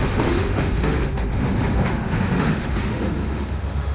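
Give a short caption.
Cars of a Norfolk Southern local freight train rolling over the rails, their wheels clacking steadily.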